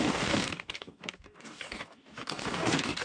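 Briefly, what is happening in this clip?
Hard black plastic RC crawler parts and roll-cage pieces clattering and rattling as they are rummaged through in a cardboard box, with plastic parts bags crinkling.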